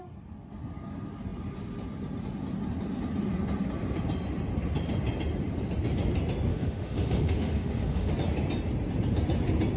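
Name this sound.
freight train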